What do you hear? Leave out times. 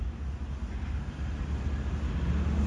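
Diesel engine of A class diesel-electric locomotive A62 running under power as it approaches hauling a passenger train.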